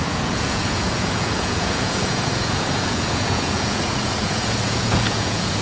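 Steady street traffic noise with a low motor-vehicle hum, and a single brief knock a little over four and a half seconds in.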